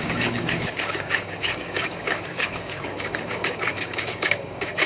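A wooden chopstick stirring sugar into warm water in a stainless steel bowl, scraping and tapping the bowl's bottom and sides in a quick run of light strokes, a few a second. The stirring stops near the end.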